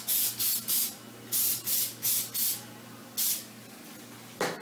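Aerosol can of tape adhesive spray giving about ten short hissing spurts in quick succession, coating the ankle before taping. A single sharp tap follows near the end.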